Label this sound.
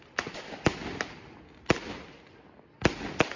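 fireworks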